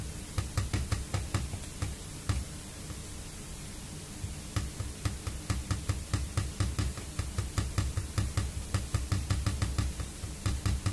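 Small irregular clicks and light taps from hand work with a small tool on an opened laptop's mainboard and plastic chassis, coming in quick clusters.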